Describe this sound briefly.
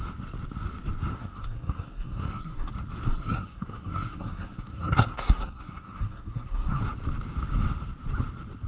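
Footsteps walking through deep dry fallen leaves, with the rustle of a jacket and wind buffeting the microphone, and a faint steady whine underneath.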